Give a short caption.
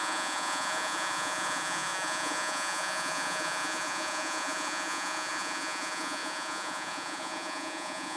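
Mini CNC router's spindle running and cutting into wood: a steady whine over cutting noise.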